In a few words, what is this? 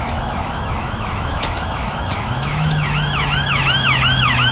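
siren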